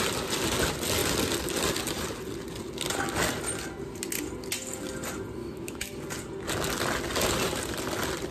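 Dried bean curd sticks (kembang tahu) being snapped and dropped into a stainless steel bowl, with the plastic packaging crinkling: a run of sharp crackles, rustles and small clinks.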